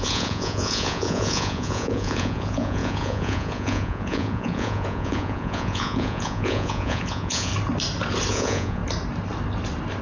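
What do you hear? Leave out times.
Close-miked eating of crispy deep-fried pork knuckle and rice by hand: irregular chewing, crackling crunches and mouth clicks.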